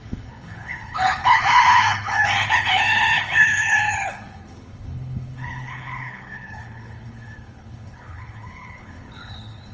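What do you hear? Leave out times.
Game rooster crowing close by.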